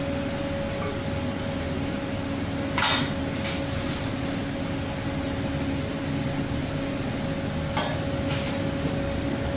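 A few sharp metallic clinks of copper serving bowls being handled and set down on a metal grill grate, the loudest about two and a half seconds in, over a steady kitchen hum.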